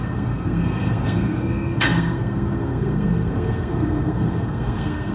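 Yale walk-behind electric reach stacker running its electric motor and hydraulics with a steady hum, a mid-pitched tone rising in the middle and falling away later. A single sharp click comes a little under two seconds in.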